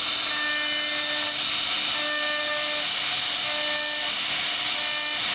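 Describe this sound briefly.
CNC router spindle running with a steady high whine while its carving bit cuts a relief pattern into a wooden panel. A hiss of cutting goes with it, and the higher overtones come and go as the bit works through the wood.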